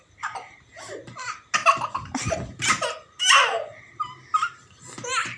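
A young boy laughing and babbling in short, separate bursts.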